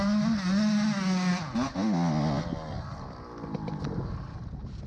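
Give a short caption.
Dirt bike engine revving hard in three bursts, its pitch climbing and falling within each, as the bike is ridden up a dirt trail.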